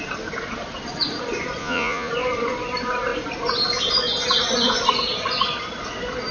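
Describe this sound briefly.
Wild songbird singing.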